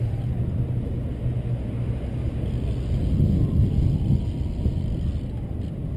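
Wind rushing over the microphone of a camera on a racing BMX bike, with the tyres rumbling over the track surface; rougher and louder for about a second, three and a half seconds in.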